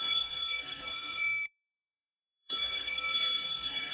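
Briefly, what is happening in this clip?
Electric school bell ringing.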